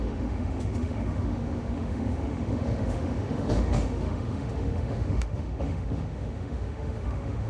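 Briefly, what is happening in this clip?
Gondwana Express passenger train running on the rails: a steady rumble and clatter of wheels on track.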